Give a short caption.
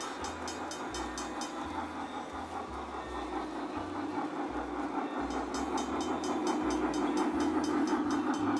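Three-rail toy trains running on the layout: a continuous rolling rumble of wheels on track.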